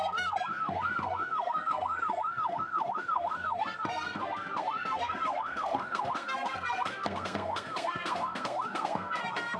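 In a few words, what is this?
ambulance siren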